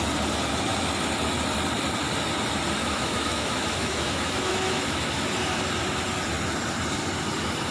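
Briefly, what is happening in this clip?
A diesel-hauled express passenger train approaching and entering the station on the adjacent track.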